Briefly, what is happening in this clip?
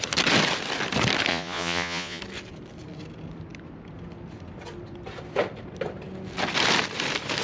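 Plastic trash bags crinkling and rustling as gloved hands dig through them.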